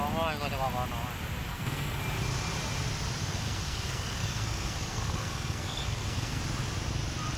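Motorbike and car engines in a slow traffic jam: a steady low rumble. A brief wavering voice is heard near the start.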